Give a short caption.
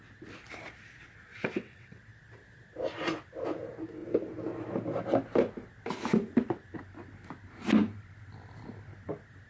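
Hands handling cardboard DVD packaging: a case sliding into its box sleeve, with scattered taps, rubbing and rustling. A few sharp knocks stand out.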